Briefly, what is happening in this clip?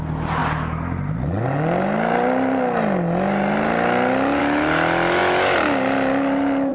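Jaguar F-Type's 5.0-litre supercharged V8 through a QuickSilver sport exhaust, revved in a quick series of blips at a standstill, with crackles and pops on the overrun each time it drops back.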